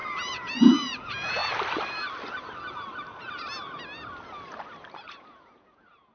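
A flock of birds calling, many overlapping short calls that rise and fall in pitch, with a brief low thump about half a second in. The calls fade out gradually to silence near the end.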